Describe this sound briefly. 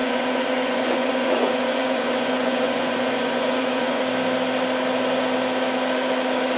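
Hakko smoke-absorber fan running steadily with a hum, drawing off the wood-burning fumes.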